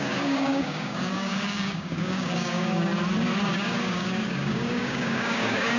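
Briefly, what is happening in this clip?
Rallycross cars, among them a Renault Clio and a Peugeot 206, racing through corners one after another. Their engines rev hard, the pitch climbing and dropping again and again with throttle lifts and gear changes.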